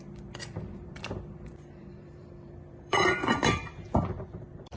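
A few faint scrapes of a spatula in a pot of curry, then an aluminium lid set down on the metal pot with a loud clatter of knocks about three seconds in, and one more knock soon after.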